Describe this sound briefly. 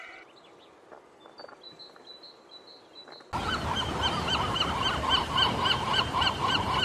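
Honking calls of a flock of birds.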